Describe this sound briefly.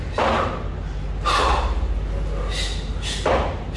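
A kettlebell lifter breathing hard.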